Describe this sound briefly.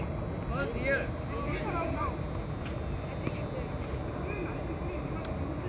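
Tennis balls struck by rackets on an outdoor court.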